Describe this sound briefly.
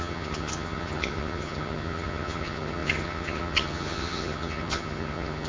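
Close-up chewing and the small crackles of whole shrimp being peeled by hand, heard as a few faint scattered clicks over a steady low hum with a thin whine.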